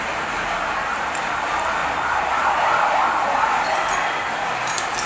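Steady noise of passing road traffic, swelling for a second or two in the middle, with a few light metal clicks near the end as the engine's cylinder block is handled.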